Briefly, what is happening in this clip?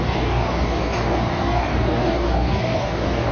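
Adtranz-CAF electric multiple unit running on the MTR Airport Railway, heard from on board.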